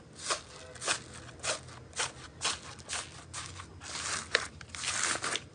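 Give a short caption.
Hands squeezing and kneading slime in a bowl, giving a dense run of crackles and pops as air pockets burst.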